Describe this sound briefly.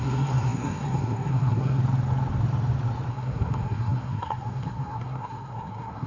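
City street traffic.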